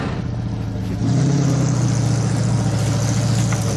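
Off-road 4x4's engine running under load, revving up about a second in and holding at the higher speed.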